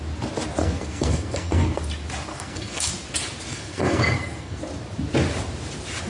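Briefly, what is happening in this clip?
A refrigerator door opening and closing, among irregular knocks and clunks as an ice cream tub is put away and a plastic jug of milk is brought out.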